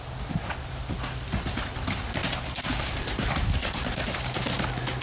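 A horse's hooves cantering on turf, a quick run of thudding strikes that grows louder and closer from about one and a half seconds in.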